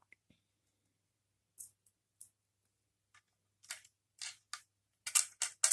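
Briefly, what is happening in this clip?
Scattered small clicks and taps as the power cable and the Topping PA5's metal case are handled.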